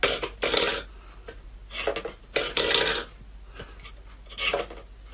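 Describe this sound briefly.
A stainless steel bowl knocked and scraped against a wooden floor by a cat's paw, in a string of short noisy bursts.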